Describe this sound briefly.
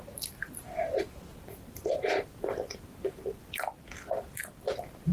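Close-miked chewing of sweets: irregular wet smacks and clicks of a person's mouth as she bites and chews.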